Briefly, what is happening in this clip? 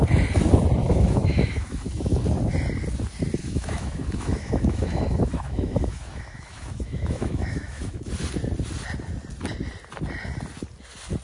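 Footsteps through snow-crusted dry grass.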